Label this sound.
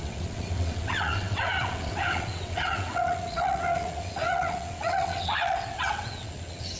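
dog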